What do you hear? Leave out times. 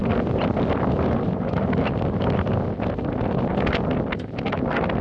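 Gusty wind buffeting the microphone in a steady rumble, with scattered short crunches and knocks throughout.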